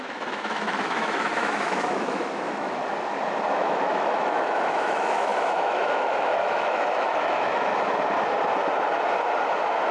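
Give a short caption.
Steam locomotives working hard on a steep climb. First one passes with loud, heavy exhaust.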